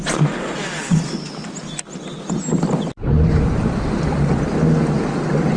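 Water and wind noise around a kayak on the move: a quiet stretch with small handling clicks and one sharp click about two seconds in, then a steady rumble that starts suddenly about three seconds in.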